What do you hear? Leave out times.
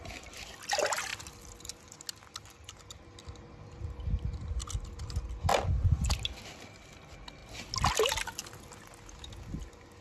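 Water splashing and dripping.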